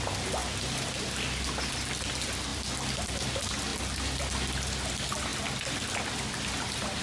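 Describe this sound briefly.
Steady rain falling on stone paving and roof tiles, a dense hiss made of many small individual drop hits.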